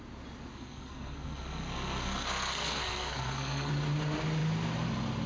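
Road traffic heard from inside a car: a steady low engine hum, a brief rush of hiss about two seconds in, then an engine note climbing in pitch as vehicles accelerate.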